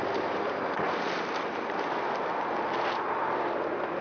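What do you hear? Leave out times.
Dry bundles of thatching straw rustling as they are handled and lifted, over a steady outdoor noise.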